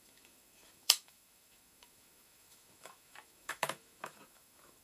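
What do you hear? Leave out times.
Tool-handling clicks and knocks on a cutting mat as a rotary cutter and an acrylic quilting ruler are picked up and put down.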